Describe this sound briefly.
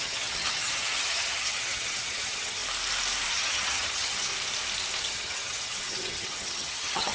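Masala-coated fish pieces frying in hot oil in a frying pan: a steady sizzle as more pieces are laid in, with a few sharp crackles of spattering oil.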